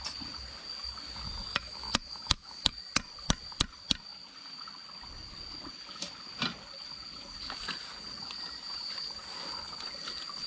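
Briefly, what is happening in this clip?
Water trickling and lapping.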